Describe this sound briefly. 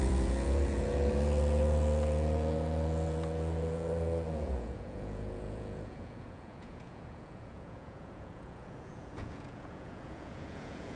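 Car engine running close by.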